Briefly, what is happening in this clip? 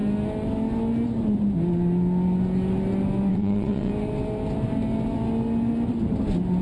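Peugeot 206 RC Group A rally car's 2.0-litre four-cylinder engine heard from inside the cabin, driven hard through the gears.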